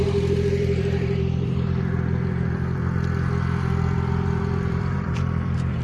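A vehicle engine idling steadily, a low even drone that holds one pitch throughout.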